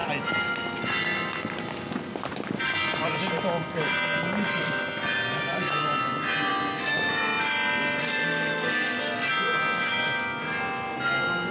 Maastricht, Pays-Bas - The bells ringing hour
The bells of the Sint-Servaasbasiliek, the cathedral of Maastricht.
Maastricht, Netherlands, 20 October 2018